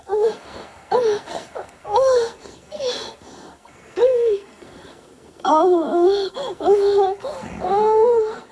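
A recording of a high voice moaning, played loudly through a small speaker: short cries that rise and fall in pitch, about one a second at first, then coming close together in the second half.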